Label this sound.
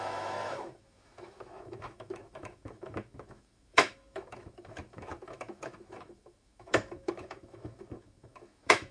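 sewing machine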